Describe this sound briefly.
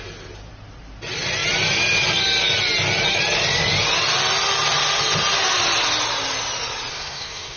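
Corded electric drill boring into a painted wall.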